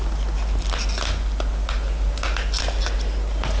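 Clear protective plastic film being peeled off an acrylic camera dome port, crinkling and crackling with scattered sharp ticks.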